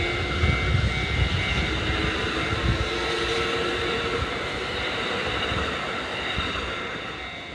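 A Kintetsu electric commuter train runs past close by, its wheels rumbling on the rails, while a level crossing's warning bell rings steadily. The train noise fades near the end as it pulls away.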